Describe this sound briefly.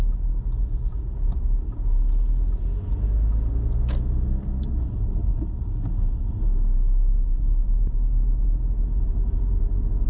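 Steady low road and engine rumble inside a moving car's cabin. It eases slightly.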